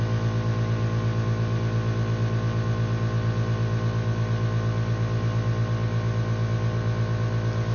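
Home heating system running: a steady drone with many overtones and a fast, even pulsing.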